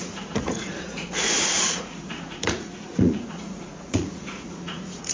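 Hardcover books being handled: a few light knocks and rustles as one book is put away and the next one fetched, with a short hiss about one and a half seconds in.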